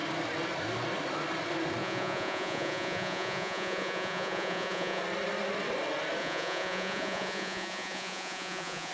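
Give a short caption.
A pack of small race motorcycles all running hard at once: many high-revving engines overlapping, their pitch rising and falling as the riders accelerate and shift.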